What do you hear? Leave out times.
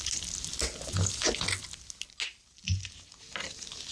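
Close-up eating of soy-sauce-marinated raw crab (ganjang gejang): wet chewing and crunching as the crab body and legs are bitten.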